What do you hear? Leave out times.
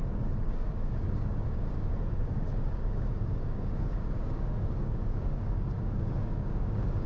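Cab interior of a 2013 Fiat Ducato 150 Multijet van at about 160 km/h on the motorway: the 2.3-litre four-cylinder turbodiesel drones steadily under a constant rush of wind and tyre noise.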